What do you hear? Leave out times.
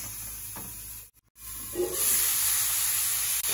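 Button mushrooms and chopped onion frying in oil in a nonstick wok, a steady sizzling hiss.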